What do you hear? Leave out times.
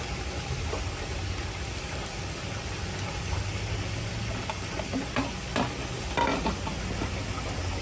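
Pork chops sizzling faintly over charcoal.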